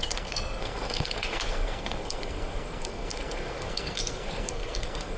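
Carabiners and climbing hardware on a harness gear rack clinking lightly against each other: scattered small metallic clicks.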